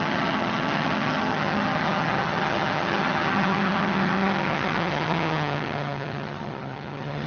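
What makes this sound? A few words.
wind sled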